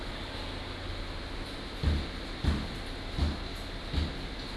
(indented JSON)
{
  "title": "Yuli Station, Yuli Township - In the station",
  "date": "2014-10-08 11:56:00",
  "description": "The station is being renovated",
  "latitude": "23.33",
  "longitude": "121.31",
  "altitude": "137",
  "timezone": "Asia/Taipei"
}